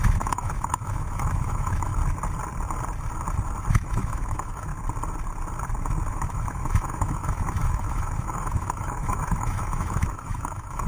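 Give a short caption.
Mountain bike riding over a rough dirt trail, heard through an action camera's microphone: a steady rumble of wind and vibration with frequent small clicks and rattles.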